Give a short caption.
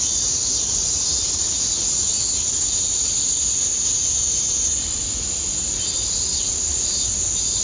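Steady high-pitched insect chorus.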